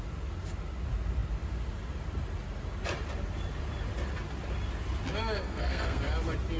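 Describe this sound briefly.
Steady low background rumble.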